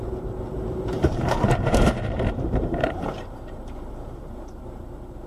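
Car driving with steady road noise, then a collision: a run of bangs and crunches from about one to three and a half seconds in, loudest around two seconds. The steady noise then goes on lower and cuts off suddenly near the end.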